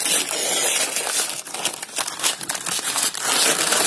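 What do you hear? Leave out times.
Newspaper masking and masking tape being peeled off a freshly clear-coated van panel and crumpled: continuous crackling, rustling and tearing paper.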